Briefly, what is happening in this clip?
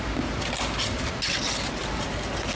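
A printed warning card and black packaging handled close to the microphone: scattered sharp clicks, taps and short rustles of card and cardboard between the fingers.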